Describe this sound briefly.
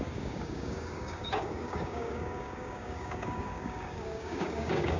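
Caterpillar hydraulic excavator working under load: the diesel engine runs steadily with a wavering hydraulic whine, and a few sharp cracks sound as brush and small trees are pushed into a pile.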